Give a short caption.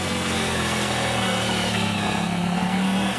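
Can-Am Outlander 1000 XT ATV's V-twin engine running under way, its pitch rising and falling again and again as the throttle is worked.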